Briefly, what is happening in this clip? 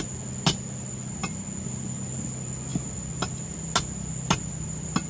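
Steel mason's trowel knocking on concrete hollow blocks to bed them in mortar. There are a few light knocks first.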